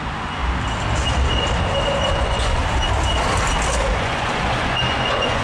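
A heavy lorry passing close by in street traffic, its engine and tyres rumbling as it draws level and pulls away. A thin high whine comes in about half a second in, fades, and returns briefly near the end.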